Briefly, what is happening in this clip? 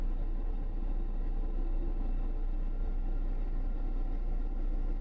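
Running noise inside an electric JR commuter train travelling at speed.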